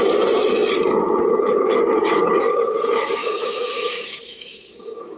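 Wooden rain stick tipped upright, pebbles pouring through it in a steady rushing hiss, mixed with the rumbling, ringing sound of a hand-held spring thunder drum played as storm thunder. Both fade away near the end.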